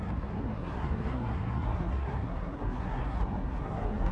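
Steady city street noise with a heavy low rumble, typical of traffic on a busy street.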